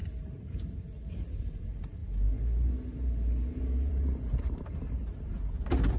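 Chevy Tracker's 2.0-litre four-cylinder engine and road rumble heard from inside the cabin as it drives, the low rumble growing louder about two seconds in. A brief knock near the end.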